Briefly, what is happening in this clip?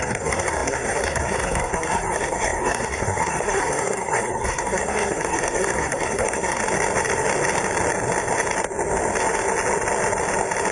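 A 16mm-scale model train running along garden-railway track, a steady, unbroken rumble of wheels on rails and drive gear picked up close by a camera riding on the train.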